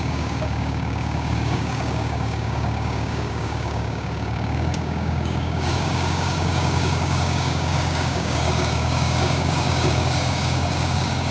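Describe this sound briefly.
Diesel tractor engine running steadily as it drives a hydraulic road-sweeper brush scrubbing along asphalt.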